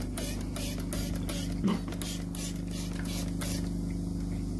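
Squeeze bottle squirting sodium metabisulfite solution into a glass beaker of gold-bearing acid solution, in a quick series of short hissing spurts, about three a second. The spurts stop about three-quarters of the way through, with one brief louder squeak about two seconds in. A steady low hum runs underneath.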